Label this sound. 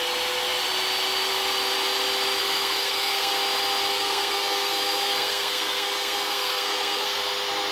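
table saw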